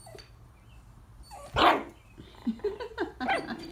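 Young Coton de Tulear puppies play-fighting. A single loud, sharp bark comes about halfway through, followed by a run of short yips and growls.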